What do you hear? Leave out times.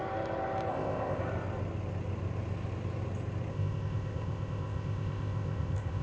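Diesel locomotive horn on an approaching loaded coal train.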